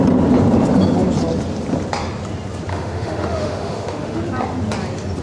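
A coffin sliding into the bed of a horse-drawn hearse: a knock, then a rumbling scrape of about two seconds, after which the sound settles. Crowd voices murmur throughout.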